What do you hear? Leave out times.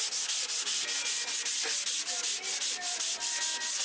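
Sandpaper on a sanding block being rubbed over car body panels in quick, even back-and-forth strokes: hand block-sanding of repaired spots before primer.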